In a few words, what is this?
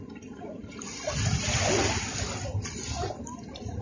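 ocean waves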